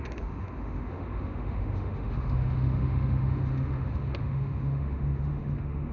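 Car engine running nearby: a steady low rumble, with a low hum that swells in about two and a half seconds in and eases off near the end. A few faint clicks sound over it.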